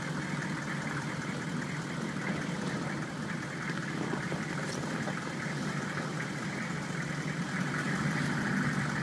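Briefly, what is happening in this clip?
Vehicle engine running steadily at low speed.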